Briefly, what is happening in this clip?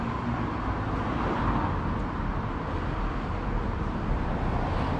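Urban road traffic: a steady hum of car traffic with vehicles passing, swelling and fading.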